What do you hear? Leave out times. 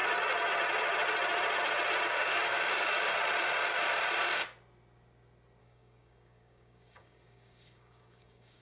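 Large silver coin spinning on its edge on a hard surface, whirring with a high ring.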